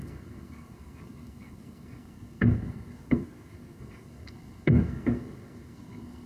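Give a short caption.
Aerial firework shells bursting.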